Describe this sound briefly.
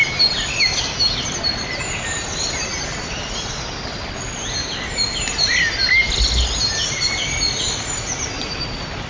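Several wild birds singing and chirping, with repeated short whistles and twittering phrases, over the steady rush of a shallow rocky stream.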